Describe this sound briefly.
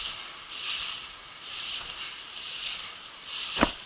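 Grasshoppers or crickets chirping in tall grass.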